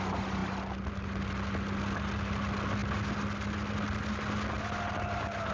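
Sea Ray motorboat running under way: a steady engine drone beneath a continuous rush of wind and water along the hull.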